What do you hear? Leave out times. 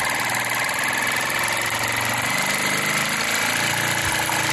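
Electric pump of a Housiwill countertop water flosser running with a steady motor buzz.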